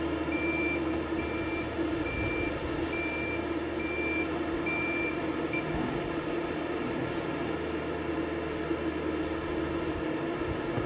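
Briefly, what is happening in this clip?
Boat travel lift moving a yacht.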